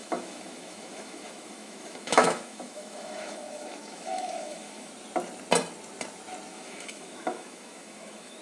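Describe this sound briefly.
Hot oil sizzling in a kadhai as golden-brown fried fara pieces are lifted out with a spatula. Now and then the spatula knocks sharply against the pan.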